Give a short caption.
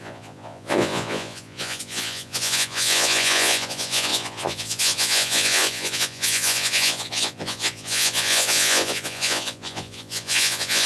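Plastic wrappers of trading-card packs being torn open and crinkled, in irregular stop-start bursts.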